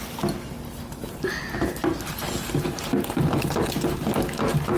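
Plastic spoons stirring thickening black slime in glass bowls, with quick irregular clicks and scrapes of spoon on glass, busier from about two seconds in. The borax is cross-linking the glue and iron oxide into slime as it is mixed.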